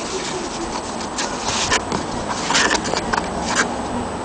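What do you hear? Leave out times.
Handling noise.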